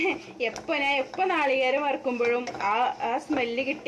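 A woman talking without pause, narrating in Malayalam, with light scraping of a wooden spatula stirring grated coconut in a pan faintly beneath her voice.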